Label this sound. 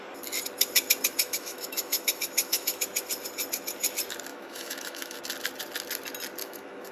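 spoon and plate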